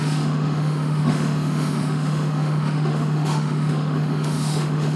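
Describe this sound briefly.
Steady low machine hum inside a sleeper train carriage, with scattered light knocks and rustles as bedding is handled on the bunks.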